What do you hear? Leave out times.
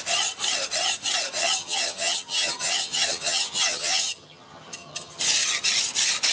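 Steel butcher's knife blade being sharpened on a wet whetstone.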